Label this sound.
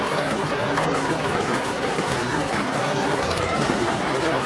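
thunderstorm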